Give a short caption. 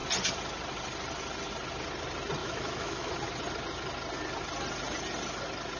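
A narrow-gauge train's engine idling steadily while the train stands.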